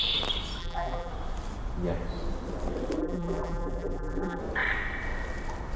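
A bird cooing in low, soft phrases, between two short high-pitched tones: one at the very start and one starting near the end.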